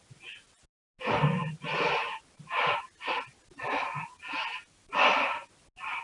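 A person breathing hard in quick, faint, rhythmic puffs while working out on a swim cord.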